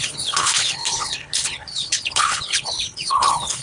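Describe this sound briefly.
Birds calling all through, many short falling chirps one after another, with a few sharp clinks of spoons against plates and the small sounds of eating.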